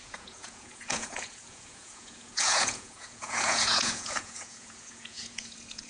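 Wet keepnet mesh being handled, with a hand moving a roach about inside the net: a sharp click about a second in, then two short rustles around the middle.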